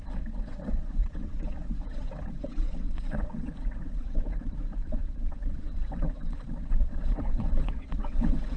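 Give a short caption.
Water lapping and slapping against a kayak's hull as it rides a light chop, over a steady low rumble of wind on the microphone.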